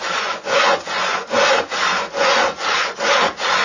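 A small saw cutting through a pumpkin's shell, in quick even back-and-forth strokes of about two and a half a second.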